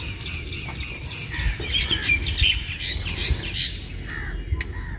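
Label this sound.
bird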